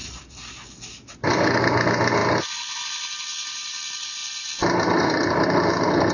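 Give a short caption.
Drill press running, its twist bit cutting into a metal bar, in several short clips that start and stop abruptly.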